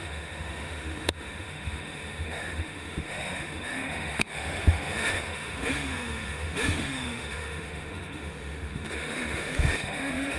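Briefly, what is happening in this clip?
Yamaha YZ250 two-stroke dirt bike engine racing hard, its pitch rising and falling over and over as the throttle is worked and the bike shifts through the gears. Occasional sharp knocks come through.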